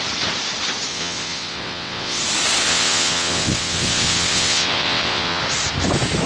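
Typhoon wind gusting with heavy rain, the wind buffeting the microphone. The rush grows louder about two seconds in, with a few short thumps of wind on the microphone.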